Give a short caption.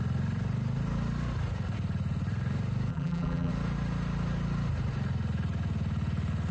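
GY6 150cc single-cylinder four-stroke engine running steadily at low revs, with the kart in gear and the drive pulling against the held brake.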